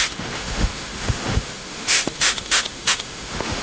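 Pump-spray bottle of heat-protecting hair shine mist spritzed onto damp hair: one short hiss near the start, then four quick spritzes in a row about two seconds in.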